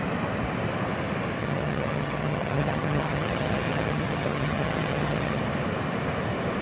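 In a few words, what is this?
flooding creek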